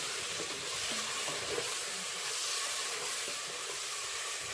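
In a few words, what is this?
frying onions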